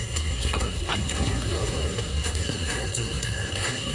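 Light metallic clicks and knocks as an ECS Tuning coilover strut is handled into place in a car's front wheel well. The loudest click comes about a second in, with a couple of fainter ones later.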